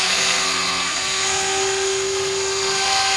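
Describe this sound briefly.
Align T-REX 450SE v2 electric RC helicopter flying in a low hover: steady brushless-motor whine and rotor buzz.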